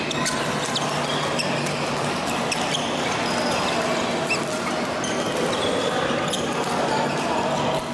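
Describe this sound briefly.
Badminton hall din: sharp racket hits on shuttlecocks and brief shoe squeaks from several courts at once, over a steady background of chatter and hum.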